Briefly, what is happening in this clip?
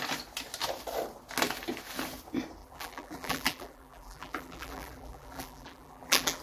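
Dry polenta meal poured into a plastic container on a kitchen scale, making short bursts of rustling hiss, with a couple of single knocks between the pours.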